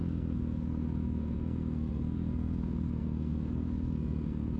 Sound effects > Other mechanisms, engines, machines
clip prätkä (10)
Description (Motorcycle) "Motorcycle Idling: distinctive clicking of desmodromic valves, moving pistons, rhythmic thumping exhaust. High-detail engine textures recorded from close proximity. Captured with a GoPro Hero 4 on the track at Alastaro. The motorcycle recorded was a Ducati Supersport 2019."